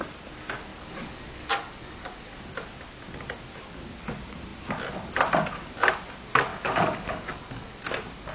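Light clicks and knocks from a toddler handling wooden furniture. They come at about two a second at first, then turn quicker and louder in the second half.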